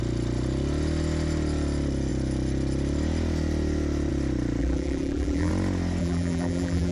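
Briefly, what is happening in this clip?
Quad bike (ATV) engine under way on a dirt track, revving up and dropping back again and again as the rider accelerates and eases off.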